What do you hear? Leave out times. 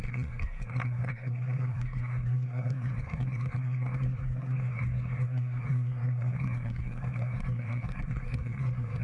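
Steady riding noise from a camera mounted on the back of a moving two-wheeler on a paved path: a constant low hum with road and wind rumble, and a few light knocks from bumps.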